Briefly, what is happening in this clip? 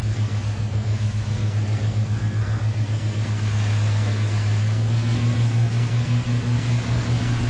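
Boat's outboard motors running steadily at cruising speed, a loud low drone over the rush of wind and water.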